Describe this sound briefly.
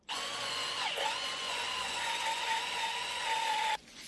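Cordless drill boring into a laminated white oak boat stem for through bolts, run in three bursts (a long one.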